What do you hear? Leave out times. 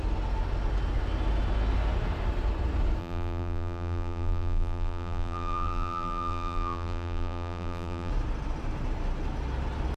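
Haryana Roadways bus engine and road noise heard from inside the cabin as the bus drives on, a steady low rumble.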